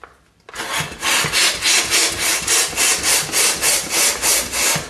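Hand balloon pump inflating a round latex balloon: rapid pumping strokes, each a rasping rush of air, about five a second, starting about a second in and stopping just before the end.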